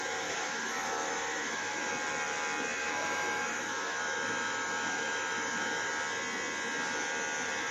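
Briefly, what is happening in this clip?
Handheld electric hair clipper buzzing steadily as it shaves the hair at the nape of the neck.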